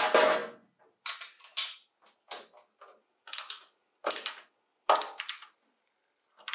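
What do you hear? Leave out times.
Sheet-metal panels of a sandblasting cabinet being handled and fitted together: a long run of irregular metal clanks, knocks and clicks, some in quick clusters and a few heavier thuds.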